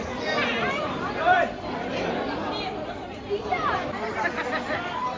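Several people talking at once: indistinct, overlapping chatter of a group of guests.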